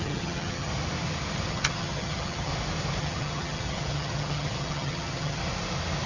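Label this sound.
car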